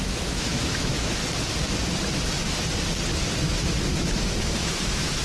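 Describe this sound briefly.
Steady rain falling and pattering on leaves and the wet ground.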